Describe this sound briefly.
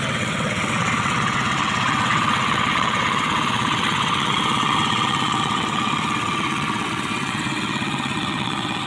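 Bored-out single-cylinder Yanmar TF diesel engine of a Quick TL800 two-wheel hand tractor, running steadily under load as the tractor's cage wheels work a flooded rice paddy.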